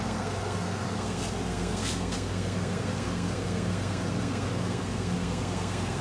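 Steady low machine hum, with two faint clicks about one and a half seconds in.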